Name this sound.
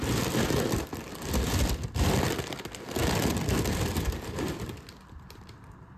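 cereal pouring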